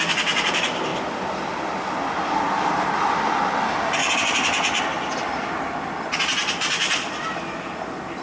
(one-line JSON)
{"title": "Oświecenia neighbourhood at dawn - Kraków, Polska - (168 BI) Eurasian Magpie", "date": "2017-06-23 16:48:00", "description": "Recording of a pretty loud Eurasian Magpie.\nRecorded with Soundman OKM on Sony PCM D100", "latitude": "50.09", "longitude": "19.99", "altitude": "253", "timezone": "Europe/Warsaw"}